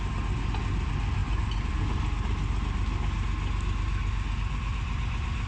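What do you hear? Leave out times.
Fiat-Allis AD 14 C crawler bulldozer's diesel engine idling steadily.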